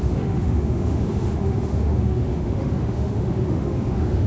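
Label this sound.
escalator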